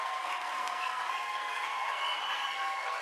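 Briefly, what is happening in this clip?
Theatre audience applauding steadily and at length, with whoops and shouts from the crowd rising over the clapping throughout.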